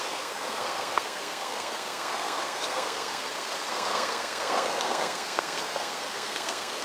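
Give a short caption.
Steady outdoor background hiss with a few soft, brief rustles.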